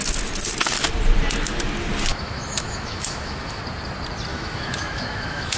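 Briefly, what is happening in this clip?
Aluminium-alloy tent pole sections snapping together on their shock cord.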